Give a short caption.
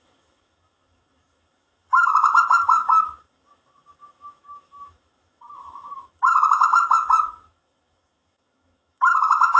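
Zebra dove (perkutut) cooing.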